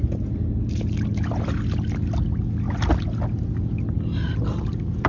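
Shallow tide-pool water splashing and trickling as a gloved hand gropes through it, with a few sharp clicks and knocks, over a steady low rumble.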